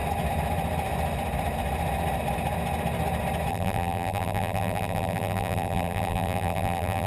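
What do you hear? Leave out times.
IMCA Hobby Stock race car's V8 engine idling steadily, heard from inside the cockpit.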